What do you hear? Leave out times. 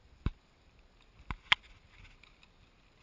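Ride noise picked up by a camera on a bicycle crossing a rough dirt track.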